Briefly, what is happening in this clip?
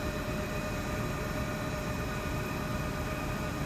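Helicopter turbine and rotor noise heard on board in flight: a loud, steady rushing drone with a constant high whine on top.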